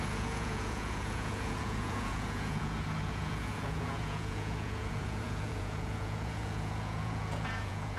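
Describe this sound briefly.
Heavy diesel earthmoving machinery running steadily.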